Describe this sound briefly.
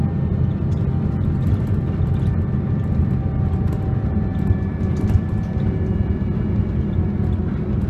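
Volvo B7L single-decker bus heard from inside the saloon while under way.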